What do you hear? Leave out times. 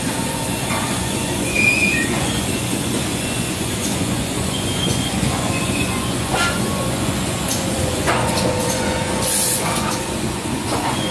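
Ceramic tableware production-line machinery running.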